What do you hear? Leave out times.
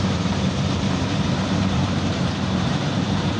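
Kubota DC-70 rice combine harvester running steadily as it cuts and threshes a ripe paddy: a continuous, even engine drone with a low hum.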